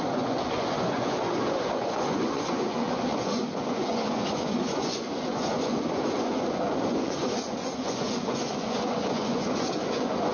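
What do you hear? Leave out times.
Nankai 6000 series electric train passing close by.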